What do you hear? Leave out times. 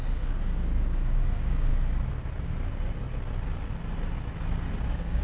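Steady low rumble of road traffic.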